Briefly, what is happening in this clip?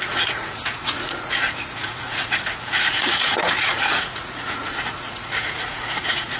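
Cardstock rustling and crackling as fingers handle and press paper cupcake cut-outs into a pop-up box card, in short scattered scrapes.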